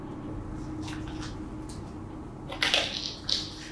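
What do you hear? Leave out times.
Footsteps crunching on broken glass and rubble.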